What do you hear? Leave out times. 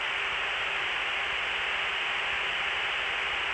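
Steady hiss of open-channel static on a T-45 jet's cockpit radio and intercom audio, cut off above and below like a voice radio, with a faint steady hum tone underneath.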